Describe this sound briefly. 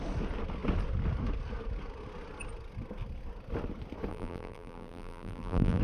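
Mountain bike riding down a rough forest trail: tyres rumbling over dirt and stones.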